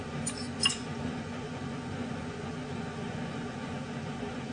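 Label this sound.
dishes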